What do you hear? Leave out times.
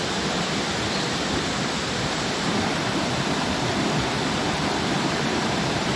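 Shallow rocky stream running steadily over stones.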